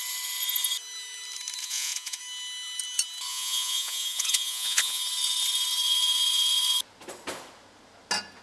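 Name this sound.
power saw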